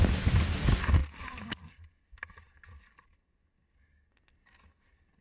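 Mountain bike ride noise, a loud rumble and rattle over a rough dirt trail, ending abruptly in a crash about one and a half seconds in. Afterwards only faint rustling and snapping of branches and leaves as the fallen rider moves in the undergrowth.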